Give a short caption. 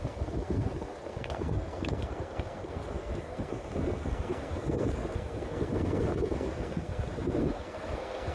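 A vehicle driving along a rough dirt track: a steady rumble of engine and tyres, with frequent short rattles and knocks as it goes over bumps, and some wind on the microphone.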